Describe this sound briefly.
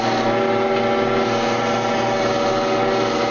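A 1935 Gallmeyer & Livingston No. 35 surface grinder's wheel grinding the steel face of a blacksmith anvil: a steady gritty hiss over the machine's even motor hum.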